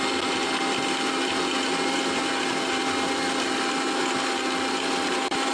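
Electric mixer grinder running at full speed, its blade grinding roasted peanuts in a stainless steel jar: a loud, steady motor noise with a constant hum that starts abruptly just after the beginning, with one brief dip near the end.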